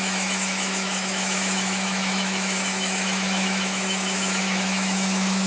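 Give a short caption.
Festool random orbital sander running at speed with a steady hum, its 120-grit pad grinding cured epoxy off the edges of a wooden board.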